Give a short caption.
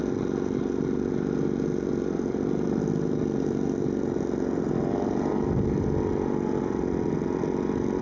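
Engine of a radio-controlled aerobatic model airplane in flight, droning steadily, its pitch rising and falling a few times as the throttle changes.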